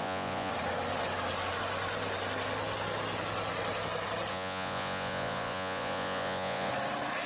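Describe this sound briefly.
Big-block V8 of a rear-engined Ford F250 mega mud truck running hard under throttle, its pitch rising and falling as it is revved.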